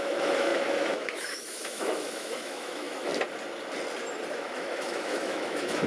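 Lisbon Remodelado street tram running slowly on its rails, heard from on board: a steady rattling rumble, with a wheel squeal held near the start that fades about half a second in, and a few sharp clicks.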